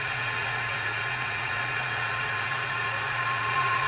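Signal-tracer probe's speaker playing a steady 1 kHz test tone picked up by holding it near a transistor, over hiss and a low hum. The tone grows louder near the end as the probe is brought closer. It shows the signal is reaching that transistor stage.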